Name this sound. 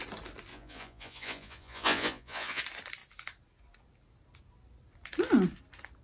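plastic bag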